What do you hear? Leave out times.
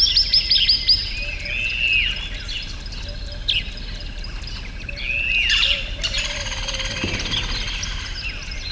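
Many birds chirping and calling, with repeated short arching chirps and quick trills, over a low steady rumble.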